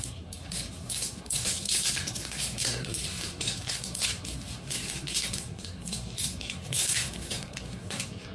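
Foil Pokémon booster pack wrapper crinkling and crackling as it is handled and squeezed in the hands, many quick irregular crackles.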